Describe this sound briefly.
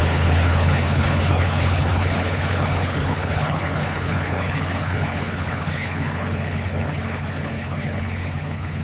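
Diesel engine drone of a two-car KiHa 40/47 diesel railcar, steady and low.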